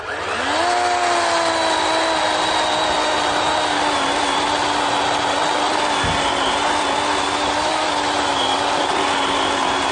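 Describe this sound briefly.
A DeWalt DCM565 18V brushless cordless chainsaw cutting through a log.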